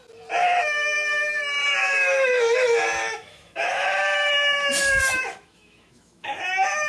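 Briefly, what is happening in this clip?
A dog howling in four long, drawn-out, high-pitched cries with short breaks between them.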